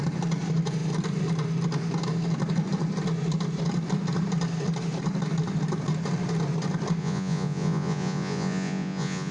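An ensemble of six mridangams, South Indian double-headed barrel drums, played together in a fast, dense, unbroken run of strokes over a steady low hum.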